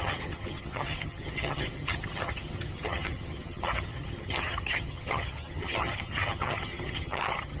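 A steady, high-pitched insect chorus buzzes throughout. Soft footsteps crunch on a sandy trail at a slow walking pace, about two steps a second.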